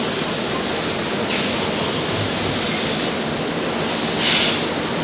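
DKW12T six-head extrusion blow molding machine running: a steady mechanical noise, with a short hiss about one and a half seconds in and a louder hiss near the end.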